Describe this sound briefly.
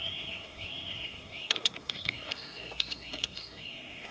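Songbird singing.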